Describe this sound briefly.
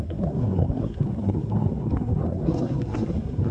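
Wind buffeting the action camera's microphone: a loud, unsteady low rumble throughout.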